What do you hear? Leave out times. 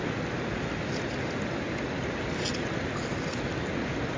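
Shallow river running over a gravel and cobble bed, a steady rush of water.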